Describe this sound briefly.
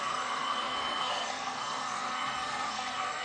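Electric heat gun blowing hot air steadily over wet epoxy resin, a continuous rushing blow with a motor whine.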